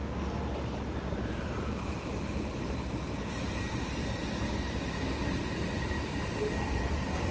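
Odakyu electric commuter train running alongside the platform: steady rumbling running noise, with a falling whine about two seconds in and a faint steady high whine after it.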